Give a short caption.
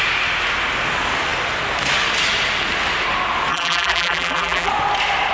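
Ice hockey play in a rink: skates cutting and scraping on the ice in several sharp strokes, with sticks and puck knocking, over the steady hum of the arena.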